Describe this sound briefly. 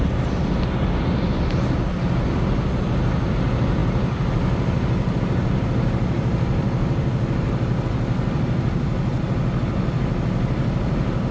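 Steady low drone of engine and tyre noise from a vehicle cruising at highway speed, heard from inside the cab.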